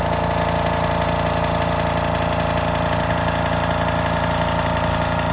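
Small airbrush air compressor running with a steady mechanical hum, kicked on by the air the airbrush has drawn.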